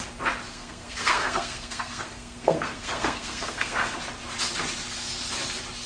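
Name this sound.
pencil writing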